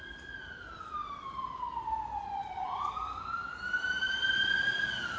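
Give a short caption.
Emergency vehicle siren on a slow wail.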